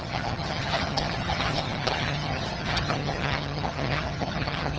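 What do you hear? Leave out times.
Hooves of a column of cavalry horses walking on a gravel parade ground.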